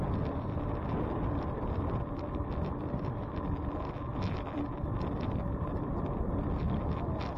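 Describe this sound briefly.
Wind rushing over the microphone during a bicycle ride, mixed with road noise and frequent small clicks and rattles.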